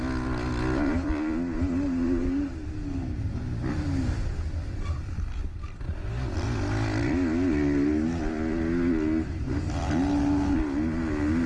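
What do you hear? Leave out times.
KTM 450 four-stroke motocross bike engine heard close up from a camera mounted on the bike, revving up and dropping back again and again as it is ridden hard around a dirt track.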